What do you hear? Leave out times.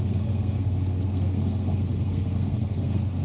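Propeller-driven light aircraft in flight, heard from inside the cabin: the engine and propeller make a loud, constant low drone.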